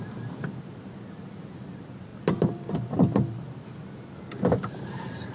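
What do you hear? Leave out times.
A gull's beak pecking and knocking on a car's hood, heard from inside the car: sharp knocks in small groups.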